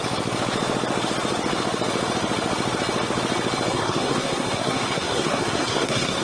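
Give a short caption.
Single-cylinder diesel engine of a two-wheel hand tractor running steadily under load while ploughing deep paddy mud.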